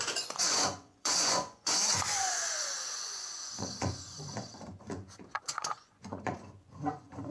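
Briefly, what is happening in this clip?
DeWalt angle grinder cutting through rusted steel trailer U-bolts, throwing sparks. It runs in several spells with a steady whine that wavers in pitch as the disc bites. Between spells it winds down with a falling whine.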